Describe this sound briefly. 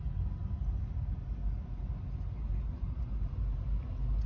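Freight train cars rolling past at a grade crossing: a steady low rumble.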